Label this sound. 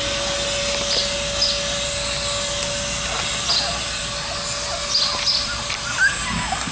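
bird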